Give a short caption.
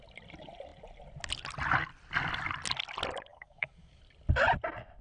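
Seawater heard from a camera held under water: a muffled, shifting wash of moving water broken by irregular sharp clicks and knocks.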